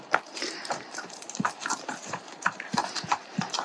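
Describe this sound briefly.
Hooves of two saddle horses and a pack mule clopping at a walk on asphalt, in many short, irregular knocks.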